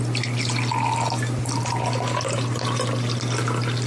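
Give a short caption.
Beer poured from a glass bottle into a drinking glass, the liquid splashing and fizzing as the glass fills.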